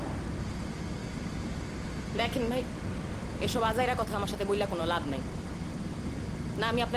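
Low, steady rumble of a running vehicle heard from inside its cab.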